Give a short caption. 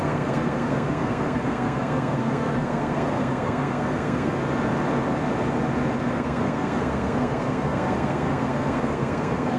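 Steady cabin roar of an Airbus A321's jet engines and rushing air during the climb after takeoff, heard inside the cabin by the wing.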